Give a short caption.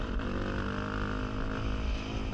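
Dirt bike engine running under way on a gravel trail, its pitch rising and falling again and again as the throttle is opened and eased.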